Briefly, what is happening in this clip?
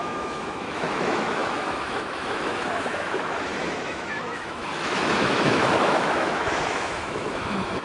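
Small sea waves breaking and washing on a pebble shore.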